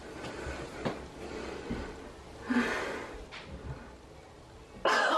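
A woman faking sickness: a short breathy heave about two and a half seconds in, then a loud, harsh cough near the end, put on as though coughing up blood.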